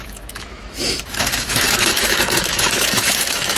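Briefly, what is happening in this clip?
Close-up chewing.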